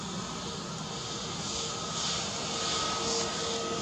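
Airbus A320neo's CFM LEAP-1A turbofan engines running as the jet taxis along the runway: a steady jet rumble and hiss with a whine that grows louder about halfway through.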